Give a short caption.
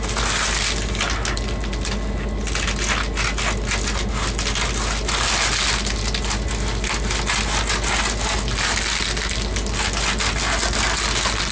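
Sheet of Reflectix foil-faced bubble insulation crinkling and crackling as it is handled, flexed and pressed into an RV window frame. It comes in bursts.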